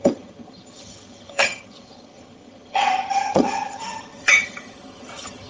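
Glass cruet bottles being set down on a wooden shelf: four sharp clinks and knocks, with a short scrape of glass sliding across the shelf around the middle.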